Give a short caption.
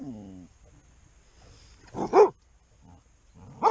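A beagle barking.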